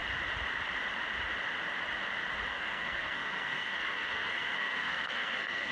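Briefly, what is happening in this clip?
Rainwater runoff flowing in small streams down and beside a rocky mountain trail: a steady rush of running water, the mountainside draining after heavy rain.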